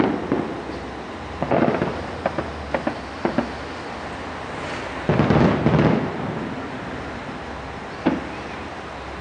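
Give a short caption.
Aerial fireworks shells bursting.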